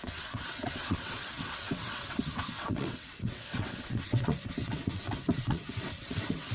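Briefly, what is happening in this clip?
Very fine 0000-grade wire wool rubbed by hand over an oiled wooden box lid: a scratchy rubbing in repeated back-and-forth strokes, with scattered light clicks. This is the light rub-down between coats of finishing oil.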